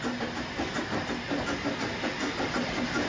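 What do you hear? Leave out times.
Narrow-gauge double Fairlie steam locomotive drawing its coaches slowly into a platform, growing steadily louder as it comes close. Its wheels click rapidly over the rail joints, and steam hisses from the cylinder drain cocks.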